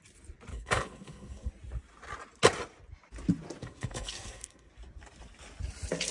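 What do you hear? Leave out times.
Scattered handling sounds.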